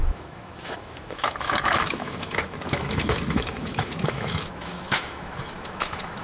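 A low hum cuts off just after the start; then a kick scooter rolls along a concrete sidewalk, its small wheels and deck giving faint, irregular clicks and rattles.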